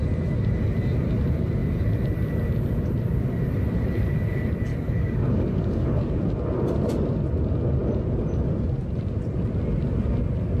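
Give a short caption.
Cabin noise of a 700 Series Shinkansen running at speed: a steady low rumble of wheels and rushing air, with a faint thin whine that comes and goes.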